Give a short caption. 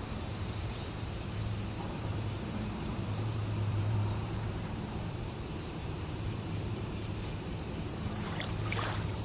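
Steady high-pitched chorus of insects.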